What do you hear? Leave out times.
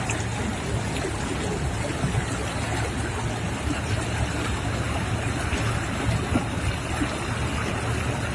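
Small stream swollen with spring snowmelt and rain, rushing and splashing steadily over stones.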